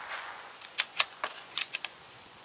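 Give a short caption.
A single shot from a CZ 452 American bolt-action .22 LR rifle.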